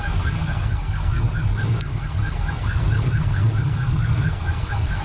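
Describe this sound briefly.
A siren warbling fast and steadily without a break, over heavy wind rumble and a motorcycle engine riding at speed.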